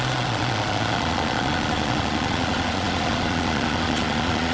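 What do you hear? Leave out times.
BMW 750's twin-turbo V8 starting.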